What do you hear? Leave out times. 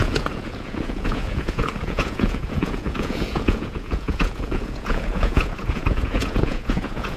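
Mountain bike descending a rocky trail at speed: tyres crunching over loose rock and the bike rattling and clattering with dense, irregular knocks, over a constant low rumble of wind on the microphone.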